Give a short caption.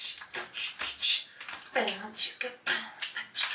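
A woman's wordless vocal sounds.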